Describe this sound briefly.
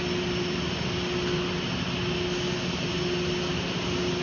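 SCM Sigma 105 panel beam saw running through a cutting cycle: a steady, loud machine drone with a low hum.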